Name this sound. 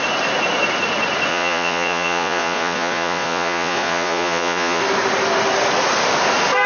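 traffic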